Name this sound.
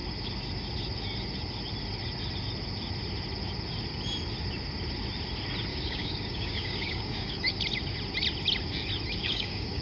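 insects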